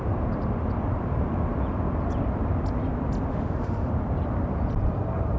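A steady low rumble of distant traffic, with faint, short, high bird chirps scattered through it.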